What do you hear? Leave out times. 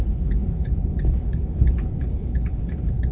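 Road noise inside a moving vehicle: a steady low rumble of engine and tyres, with scattered light clicks and rattles.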